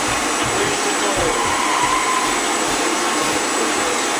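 Steady, loud rushing hiss with faint, muffled movie-trailer sound from a small TV speaker underneath it.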